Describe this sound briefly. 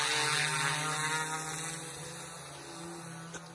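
DJI Inspire camera drone's propellers humming as it lifts off and climbs away, the sound fading steadily as it rises.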